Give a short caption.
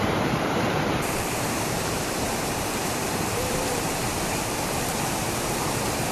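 Steady rushing of flowing river water, an even noise with no distinct events.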